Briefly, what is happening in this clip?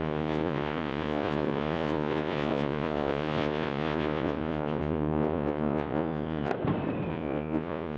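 A continuous barrage of fireworks and firecrackers going off all over the city.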